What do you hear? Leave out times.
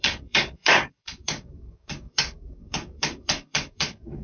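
Hammer tapping into a wall.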